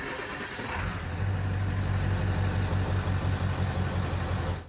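Ford F-350's V8 diesel engine starting by remote after the glow-plug wait: about a second of cranking, then it catches and runs with a rapid low clatter. The sound cuts off suddenly near the end.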